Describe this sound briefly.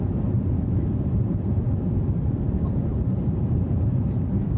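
Cabin noise of an Airbus A350-900 climbing out after takeoff: a loud, steady low rumble of its Rolls-Royce Trent XWB engines and airflow.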